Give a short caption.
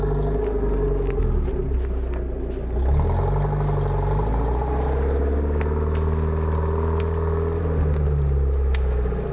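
Off-road 4x4's engine revving up and falling back again and again as it crawls through mud and brush, with scattered crackles of branches.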